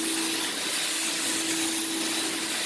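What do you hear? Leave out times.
Carpet-cleaning extraction wand drawn in strokes over wet carpet, its vacuum hissing as it sucks the rinse water and dirt back out, the noise swelling and easing with each pass. A steady hum runs under it and breaks off now and then.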